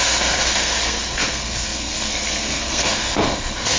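A few faint knocks and clicks over quiet room noise, the sharpest about three and a half seconds in: a dog shifting on a tile floor with a wooden block in its mouth.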